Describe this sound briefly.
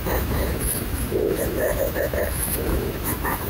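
Pilot Varsity fountain pen nib scratching faintly on paper in many short strokes, drawing small stars and a moon.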